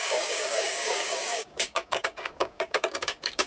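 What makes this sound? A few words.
LEGO bricks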